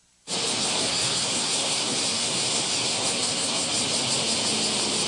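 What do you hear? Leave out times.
Summer cicada chorus: a steady, dense high buzz with a fast, even pulse over a faint low street hum.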